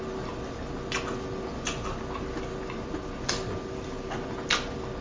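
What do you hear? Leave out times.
Close, quiet chewing of a mouthful of pizza with the mouth closed.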